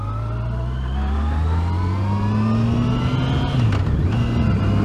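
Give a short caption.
Yamaha FJR1300's inline-four engine accelerating.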